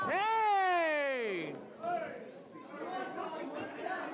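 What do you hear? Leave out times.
A loud, drawn-out yell from one voice.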